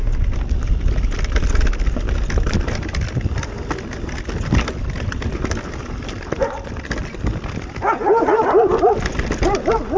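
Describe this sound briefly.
Electric enduro mountain bike riding down a rough trail: rumbling tyre noise with many clicks and rattles from the bike, and wind buffeting the microphone.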